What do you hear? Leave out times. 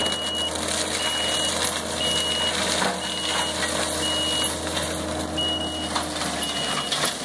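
Kubota SVL90-2 compact track loader's four-cylinder diesel running hard, with its Fecon forestry mulcher head chewing through brush.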